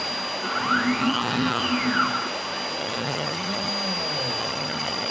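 Hobby CNC machine milling a pocket in aspen with a Dremel 1/8-inch bit: the spindle motor runs with a steady whir, while a machine whine rises and falls twice.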